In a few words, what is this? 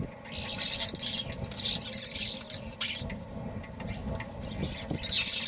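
starling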